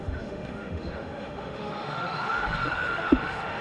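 Arena crowd noise of many voices that swells about halfway through, with one long held shout rising above it and a single sharp smack near the end.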